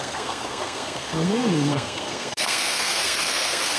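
Steady rush of a shallow rocky stream. A little over halfway through it gives way abruptly to the louder, brighter splash of a small waterfall pouring over rock.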